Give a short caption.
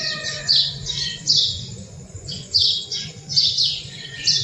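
Songbirds chirping and singing quietly: a dense, continuous run of rapid high chirps, with a few lower whistled notes and quick downward-sweeping calls mixed in.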